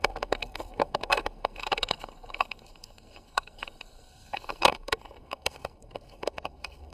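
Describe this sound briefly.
Footsteps crunching on dry leaf litter, a dense run of crackles and crunches.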